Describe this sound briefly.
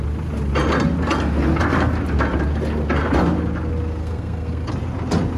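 Diesel engine of a Caterpillar 320B excavator running steadily at working revs, with several bursts of rattling clatter as buckets of soil and rocks are dug and dropped into a steel dump truck bed.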